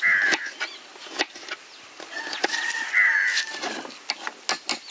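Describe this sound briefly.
Chickens moving about, with short clucking calls and bursts of wing-flapping among scattered clicks and knocks.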